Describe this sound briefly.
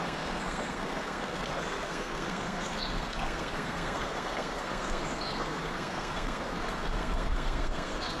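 Clear mountain river (the Azusa River) flowing shallow over a stony bed: a steady babbling rush.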